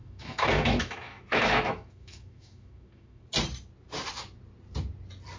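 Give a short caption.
A multi-layer steel head gasket being handled: a few short rattles and knocks.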